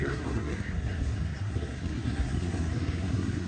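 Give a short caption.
Street ambience: a steady low rumble of passing traffic and motorbikes.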